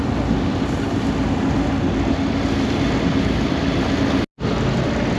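Steady low engine drone with wind rumble from a car ferry under way. About four and a half seconds in, the sound cuts out for an instant, and a lower steady drone carries on.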